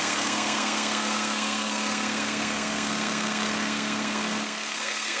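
Honda EU2000i inverter generator's single-cylinder four-stroke engine running steadily under household load. It gets a little quieter near the end.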